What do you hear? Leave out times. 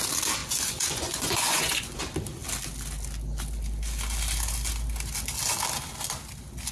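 Food-preparation handling sounds.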